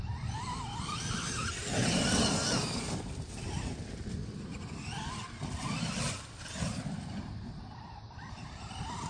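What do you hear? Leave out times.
Brushless electric motor of a Traxxas E-Maxx RC monster truck (6-pole 1900kv motor on a 4-cell pack) whining as it drives, the pitch rising and falling with the throttle.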